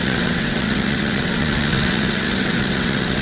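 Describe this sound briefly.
Two fan-flywheel rowing machines being rowed hard: a steady whirring rush of air with a constant hum.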